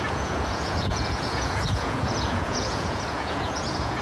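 Small birds chirping and singing over a steady outdoor background rumble, with two brief low thumps about one and two seconds in.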